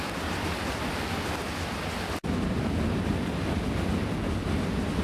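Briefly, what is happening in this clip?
Loud, steady rushing of the flooded Loire spilling over a dam crest and crashing into the gorge below.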